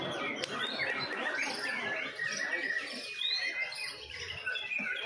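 Caged white-rumped shamas singing, a dense stream of rapid, varied chirps and whistles with a few longer held notes.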